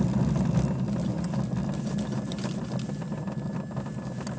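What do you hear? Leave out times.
Rumble of a DG-505 glider's wheel and airframe rolling over a grass field, fading steadily as the glider slows on its landing roll.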